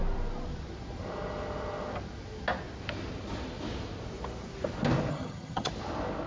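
Tube-widening machine working on copper tube ends: a steady low mechanical hum with a brief whir about a second in. Sharp metallic clacks come about two and a half seconds in and, loudest, about five seconds in, with a few lighter ticks between.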